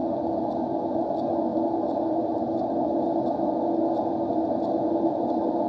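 Steady whirring rush with a constant hum from the blower and fire of a wheeled bitumen (tar) boiler, worked by hand at its side, with faint regular clicks about every 0.7 s.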